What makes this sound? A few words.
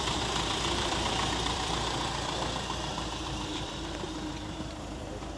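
tractor engine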